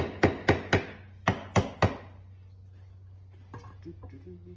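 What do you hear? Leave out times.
A small ball-peen hammer taps the rear crankshaft seal into an LS engine's rear cover.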